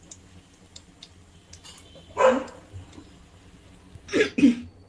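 A dog barking: one bark about two and a half seconds in, then two quick barks near the end.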